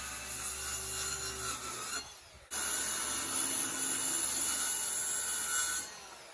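Corded circular saw cutting through the ends of wooden deck boards. It drops out abruptly just before two and a half seconds in and resumes louder. Near the end the motor winds down with a falling whine.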